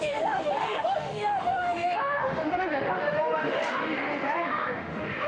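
Several people talking loudly at once, their voices overlapping so that no single speaker stands out.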